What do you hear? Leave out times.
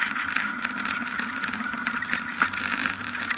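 Riding noise of a bicycle, picked up by an action camera mounted low on the bike: a steady rolling drone from the tyres on the road, with frequent small clicks and rattles from bumps.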